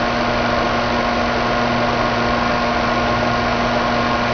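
Steady low electrical hum over a faint hiss, with no distinct events.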